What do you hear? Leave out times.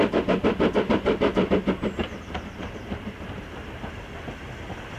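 Steam locomotives working hard with freight trains, their exhaust beating in a steady rhythm. The first is loud and close.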